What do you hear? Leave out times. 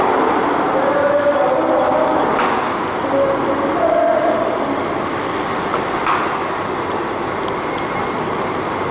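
YFML920 sheet-separating laminator running.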